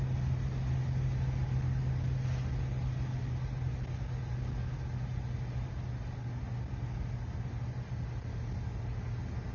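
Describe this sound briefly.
Steady engine drone and tyre noise on wet asphalt, heard inside a moving car's cabin.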